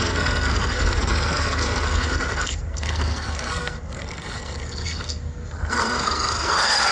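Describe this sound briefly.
Axial SCX10 III RC crawler's 3300kv AXE brushless motor and geared drivetrain whining as it crawls over rocks and dirt.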